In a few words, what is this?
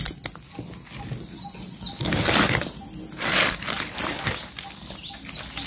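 rifle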